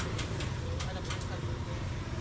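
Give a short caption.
Busy street-market ambience: a steady low rumble of road traffic under indistinct background chatter, with scattered sharp clicks.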